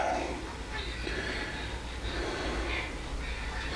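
A quiet room with a low steady hum, and faint handling sounds as a toaster oven's control knob is turned, including one faint click a little over a second in.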